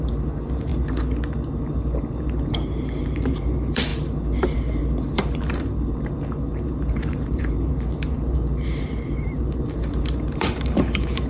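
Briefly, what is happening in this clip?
Drinking water from a thin plastic water bottle: faint swallowing and small crackles and ticks from the plastic.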